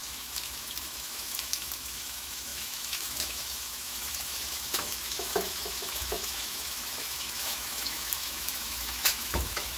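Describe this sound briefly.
Pieces of sundae (Korean blood sausage) sizzling gently in a little oil in a nonstick frying pan, a steady hiss. Over it, irregular soft knocks and clicks as more pieces are snipped off with kitchen scissors and dropped into the pan.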